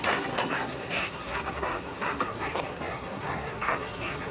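American Bulldog panting rapidly, about two quick breaths a second.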